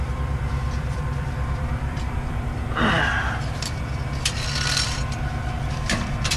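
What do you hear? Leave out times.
Heavy truck diesel engine running steadily, with a few sharp metal clicks and clanks from the tow truck's wheel-lift being set under the front axle.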